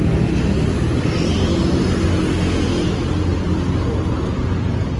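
Street traffic: vehicle engines running with a steady low rumble.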